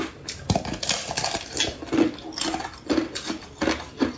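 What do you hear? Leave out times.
Hard ice being bitten off the rim of a frozen ice bowl and chewed.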